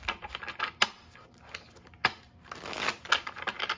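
A deck of tarot cards being shuffled by hand, riffled and bridged, in rapid flurries of card-edge clicks: one at the start and another near the end, with a few single sharp clicks between.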